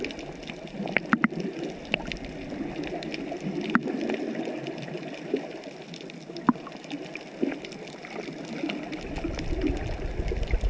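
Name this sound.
water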